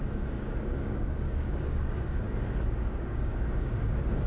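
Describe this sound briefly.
Steady road and engine noise of a car cruising, heard from inside the cabin, with a deep low rumble underneath.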